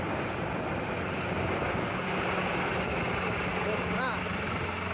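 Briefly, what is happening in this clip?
AgustaWestland AW189 twin-turbine helicopter flying overhead just after lift-off: a loud, steady whine of turbines and beat of main rotor.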